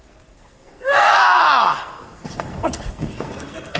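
A person's loud, high-pitched wordless cry, about a second long, about a second in, wavering and dropping in pitch at its end, followed by a few faint knocks.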